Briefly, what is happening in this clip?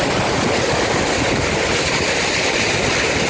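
Small ocean waves breaking and washing up a beach, a steady rush that swells and eases as each wave comes in.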